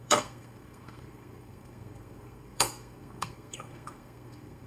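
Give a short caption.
Chopsticks clicking against a ceramic bowl and a griddle pan.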